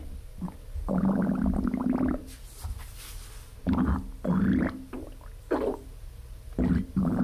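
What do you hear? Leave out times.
Human stomach and bowels gurgling and rumbling in many short, irregular bursts.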